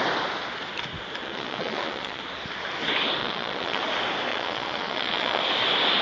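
Small waves washing up and running back on a sandy beach: a steady surf wash that swells and eases every few seconds.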